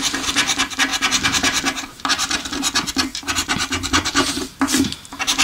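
Scratch-off lottery ticket being scratched with a round scraper: quick back-and-forth scraping strokes across the coating, pausing briefly about two seconds in and again near five seconds.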